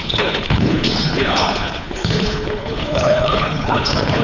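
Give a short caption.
Indoor futsal match in an echoing sports hall: players shouting to each other over the ball being kicked and knocking on the hard floor.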